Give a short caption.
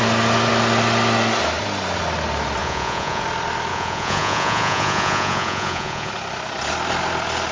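Off-road 4x4 engines working hard under load during a rope tow out of a river.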